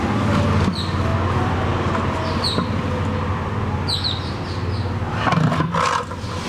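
Large hard balls rolling across a concrete floor with a steady low rumble and a few knocks as they are pushed and bump. Short high bird chirps come through a few times.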